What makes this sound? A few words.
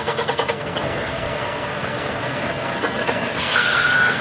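lorry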